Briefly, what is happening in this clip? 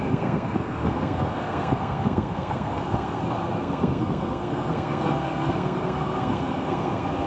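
A motorcycle running steadily while being ridden along a road, its engine note mixed with road and wind noise, the pitch drifting slowly up and down with speed.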